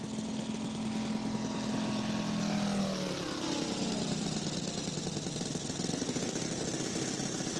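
Quarter-scale RC Hawker Sea Fury's Moki 250cc five-cylinder radial engine running as the model flies past. Its engine note drops in pitch and is loudest about two and a half to three and a half seconds in as it passes, then carries on as a steady drone.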